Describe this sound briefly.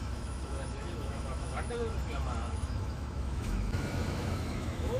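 Steady engine and road rumble heard from inside a moving AC sleeper bus, with vehicle horns tooting briefly a few times.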